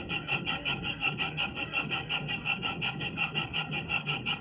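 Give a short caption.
Model steam locomotive's chuffing sound, a fast, even beat of chuffs, over the low, steady rumble of the train running on the track.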